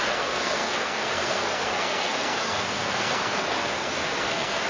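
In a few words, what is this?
swimmers splashing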